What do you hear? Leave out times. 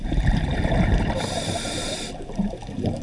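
Scuba diver's regulator breathing underwater.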